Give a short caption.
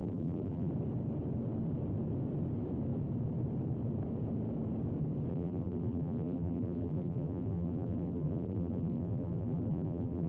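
Deep, steady roar of a large waterfall: an unbroken rush of heavy falling water.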